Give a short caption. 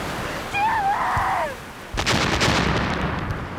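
Gunfire and explosions.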